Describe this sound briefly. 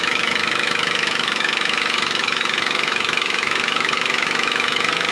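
Modified pulling garden tractor engine running hard under load as it pulls the sled down the track, loud and steady.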